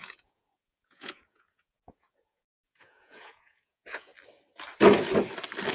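Padded carry bag of an Outwell Coledale folding camping table being handled: a few soft rustles and a click, then a louder burst of rustling and scraping about four and a half seconds in as the bag is set down and opened.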